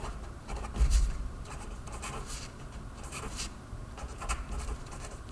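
Marker pen writing on paper: short, irregular scratchy strokes as words are written out. A soft low thump about half a second in.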